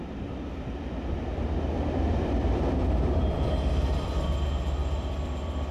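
Class 67 diesel locomotive working hard as a banking engine on a climb, its EMD two-stroke V12 giving a steady heavy drone that swells as it approaches, with the rumble of passenger coaches rolling past. A high whine joins about halfway through.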